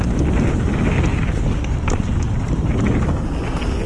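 Wind buffeting the microphone and knobbly tyres rolling over a dirt trail as a mountain bike descends at speed. Scattered clicks and rattles come from the bike over bumps.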